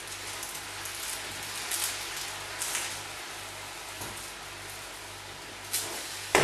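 Vegetables and turkey strips sizzling steadily in a frying pan while a wooden spatula stirs them, with a few brief scrapes. Near the end comes a sudden loud clatter.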